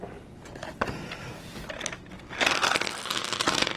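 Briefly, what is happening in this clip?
Clicks and crinkles from a clear plastic dice box being opened.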